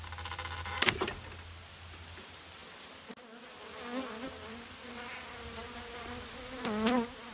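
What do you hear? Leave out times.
Honeybees buzzing over an opened hive, a steady hum whose pitch wavers as bees fly close past.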